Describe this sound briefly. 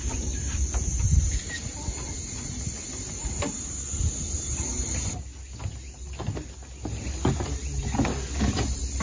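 Outdoor ambience: a steady high insect drone with scattered light clicks and taps.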